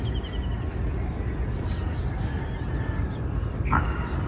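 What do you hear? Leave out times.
Evening outdoor ambience: scattered short bird calls and chirps over a steady high insect drone and a constant low rumble.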